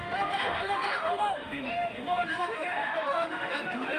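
A packed crowd chattering, many voices talking and calling out over one another at once.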